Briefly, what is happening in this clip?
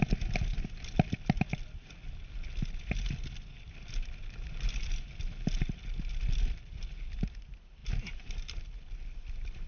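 Radon Slide Carbon enduro mountain bike descending a rough dirt trail: tyres rolling over dirt and stones, with repeated sharp knocks and rattles from the bike over bumps. Wind buffets the microphone throughout.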